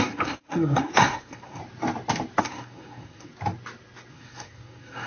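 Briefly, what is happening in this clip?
Short clicks, knocks and rubbing of cables and plugs being handled at the back of a wall-mounted TV as the power cord and a coaxial antenna plug are reconnected.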